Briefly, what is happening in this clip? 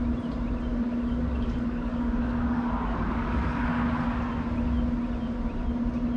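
Steady low hum of a running Pit Boss pellet smoker.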